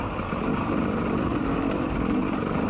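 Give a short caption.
300 cc two-stroke enduro motorcycle engine, ridden hard, revving up and down over and over as the rider works the throttle and gears on a gravel track, with wind rushing over the helmet microphone.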